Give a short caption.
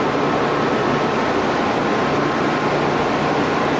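Loud, steady machinery noise in an industrial plant room, with a steady high whine and a low hum over an even rush.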